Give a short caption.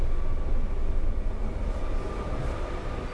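Berlin U-Bahn Typ G subway car running, heard from inside the passenger compartment.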